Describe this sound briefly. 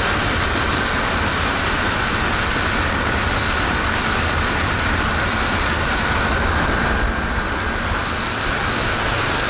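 Electric motor and propeller of a ParkZone T-28 radio-controlled model plane, heard from a camera on board: a steady high whine that shifts a little in pitch a couple of times, over heavy wind rush and buffeting on the microphone.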